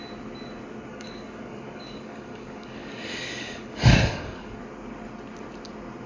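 A person breathes in and then lets out one short, loud breath through the nose about three and a half seconds in, close to the microphone, over the steady hum of a running photocopier.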